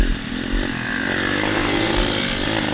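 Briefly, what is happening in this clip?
A 125cc pit bike's single-cylinder engine being ridden off-road, its pitch rising and falling over and over as the throttle is opened and closed, with wind on the microphone and a few sharp knocks from the rough ground.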